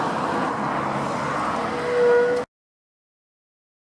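A car passing by on the road, a steady rush of tyre and engine noise that swells near the end with a brief held tone, then cuts off suddenly.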